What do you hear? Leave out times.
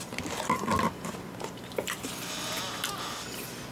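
Disposable plastic food packaging being handled: scattered clicks and rustles of clear lids and takeaway trays.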